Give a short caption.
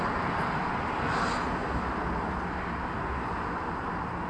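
Steady outdoor street noise, a wash of distant traffic.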